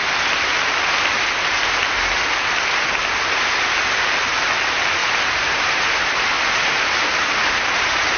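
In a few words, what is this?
audience applause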